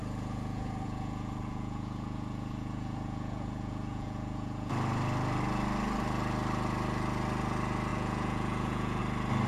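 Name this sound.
engine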